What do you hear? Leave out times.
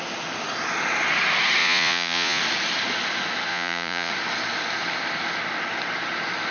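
Cars passing on a wet road, their tyres hissing as each swells and fades; four go by.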